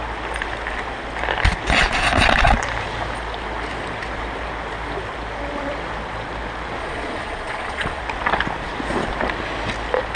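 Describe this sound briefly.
River water flowing steadily over a cobble bed.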